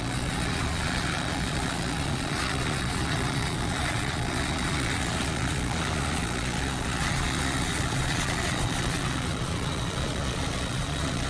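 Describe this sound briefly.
Diesel freight locomotives running under load as a long loaded train climbs a grade.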